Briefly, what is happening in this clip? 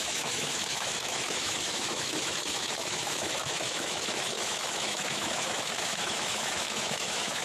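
Hail mixed with heavy rain pelting a yard: a dense, steady clatter and hiss.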